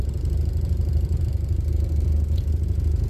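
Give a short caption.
Canal boat's engine running steadily under way, a constant low hum.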